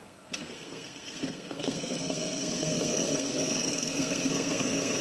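OO-gauge model tank locomotive (Planet Industrials Kerr Stuart Victory) running slowly while shunting wagons: its motor gives a steady high whir over the rumble of small wheels rolling on the rails. It starts about one and a half seconds in, after a single click.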